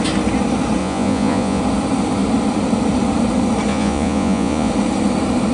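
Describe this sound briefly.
JCB backhoe loader's diesel engine running steadily with a heavy low drone.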